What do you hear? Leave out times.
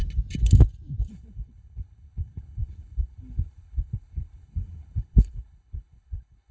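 A person's own heartbeat picked up through a homemade stethoscope microphone pressed to the chest, pounding hard and fast right after trampoline backflips.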